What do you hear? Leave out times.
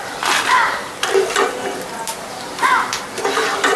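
Slotted plastic spatula scooping fried edible gum out of hot ghee in a non-stick pan and onto a plate, with clicks and scrapes against the pan and plate over the sizzle of the frying ghee.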